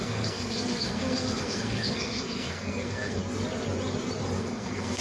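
Honeybees buzzing faintly from an open hive: a low, steady hum that wavers slightly in pitch.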